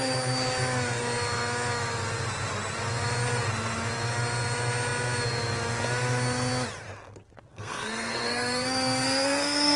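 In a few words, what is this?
immersion blender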